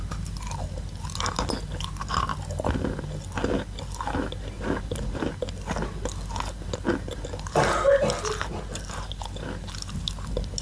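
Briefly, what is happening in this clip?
Chalk being bitten and chewed close to the microphone: a continuous run of sharp, dry crunches.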